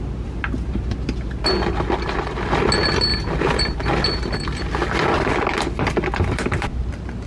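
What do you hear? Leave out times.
Kitchen handling sounds: clinks, taps and rustling as toppings go onto a glass bowl of Greek yogurt and an iced drink is made.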